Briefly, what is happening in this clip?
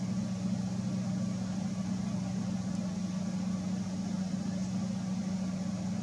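A steady low mechanical hum that holds unchanged throughout.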